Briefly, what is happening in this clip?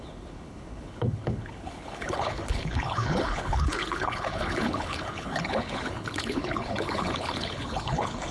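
Canoe paddle strokes in calm water: splashing and dripping from the blade.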